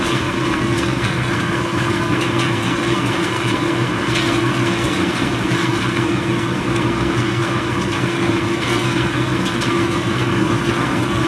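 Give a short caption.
Rain falling steadily, an even rushing noise with a low hum underneath.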